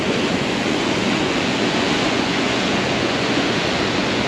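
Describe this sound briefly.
Sea surf on the rocks with a steady wash of noise.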